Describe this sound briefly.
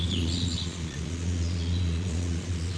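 A steady low hum with faint, scattered high chirps over it, like small birds calling in the background.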